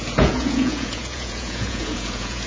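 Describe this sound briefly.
Oil sizzling steadily in a frying pan.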